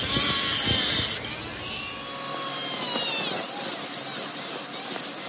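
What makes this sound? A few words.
rotary tool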